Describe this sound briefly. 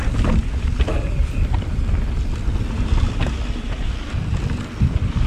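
Mountain bike riding down a rocky trail: wind buffets the action camera's microphone with a steady low rumble, while the tyres and bike clatter and knock over stones.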